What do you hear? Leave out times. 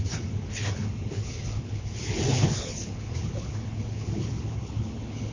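Steady low hum of supermarket chest freezers and store background.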